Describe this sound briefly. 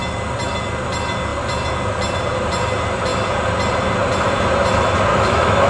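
Level crossing warning bell ringing with fast, even strokes as a freight train hauled by an Sr1 electric locomotive approaches.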